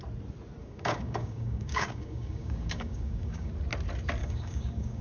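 Scattered sharp clicks and ticks, the loudest about a half and one and a half seconds in, over a steady low rumble.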